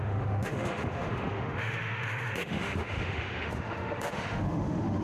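Main battle tank firing on the move: several sharp gun reports over a continuous loud low rumble.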